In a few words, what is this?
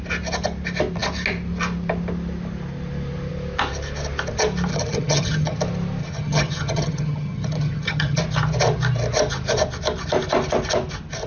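chisel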